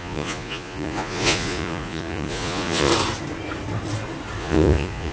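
Close-miked mukbang eating by hand: chewing and mouth smacking with many small wet clicks, a longer noisy stretch about three seconds in, and two loud dull thumps near the end.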